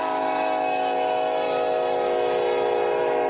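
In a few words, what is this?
train horn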